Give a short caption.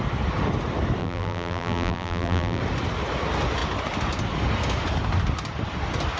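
A 5-inch gauge miniature steam locomotive running along the track, heard from close behind it, with a continuous rush of running noise from the moving engine and its wheels on the rails.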